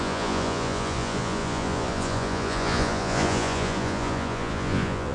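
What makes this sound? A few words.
ocean waves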